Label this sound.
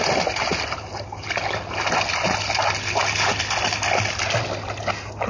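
water splashing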